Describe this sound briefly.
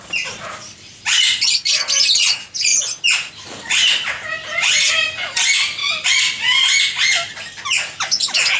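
Indian ringneck parakeets squawking in rapid, harsh screeches, an angry, agitated exchange.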